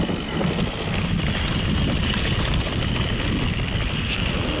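Wind buffeting an action camera's microphone as a mountain bike descends at speed, over tyre rumble and a few sharp knocks and rattles from the bike.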